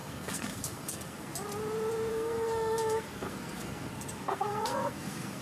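Domestic chicken calling: one long, level call about one and a half seconds in, then a shorter call that rises in pitch about a second later.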